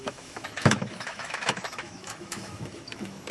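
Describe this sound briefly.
Clicks and clatter of small gear being handled in and around a plastic toolbox.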